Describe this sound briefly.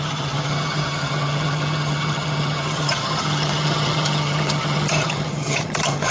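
Steady low machine hum at one unchanging pitch.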